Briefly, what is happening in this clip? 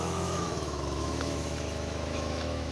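An engine running steadily at an even pitch.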